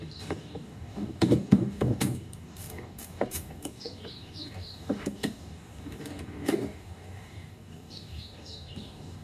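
Hand chisel scraping and tapping at an aluminium plate on a wooden speaker cabinet: a string of sharp scrapes and knocks, loudest about one and a half seconds in, with the plate then handled. Small birds chirp in three short quick runs in the background.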